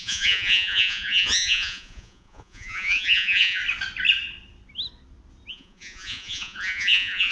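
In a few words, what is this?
cockatiel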